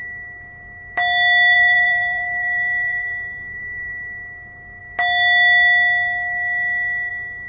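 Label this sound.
bell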